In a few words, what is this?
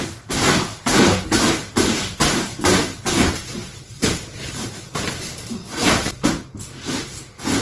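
broom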